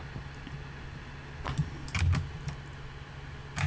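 A handful of faint, scattered computer keyboard clicks, spaced a second or so apart, with a soft low thump about two seconds in.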